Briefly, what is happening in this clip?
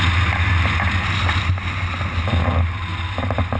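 Steady rush of airflow over a camera mounted on a hang glider in flight: a strong low rumble of wind buffeting the microphone under a broad hiss, swelling and easing slightly.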